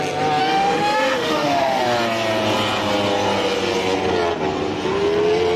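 MotoGP racing motorcycles running at high revs on the circuit. Several engine notes overlap, their pitch climbing and then falling away as the bikes accelerate and go past, with another rise near the end.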